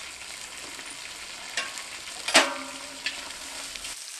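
Large pieces of lamb on the bone sizzle steadily in hot fat in a kazan over a strong fire. About halfway through, a metal utensil knocks sharply against the pot and it rings briefly, with lighter clicks of the utensil just before and after.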